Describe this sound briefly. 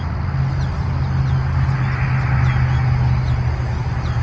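A steady low hum under a soft outdoor hiss, with a small bird giving short, high chirps over and over.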